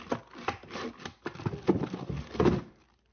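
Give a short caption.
Rummaging in a cluttered drawer.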